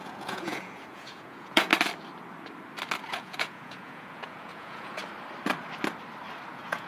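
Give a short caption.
Skateboard rolling on concrete, its wheels running with a steady rumble, broken by sharp clacks of the board hitting the ground.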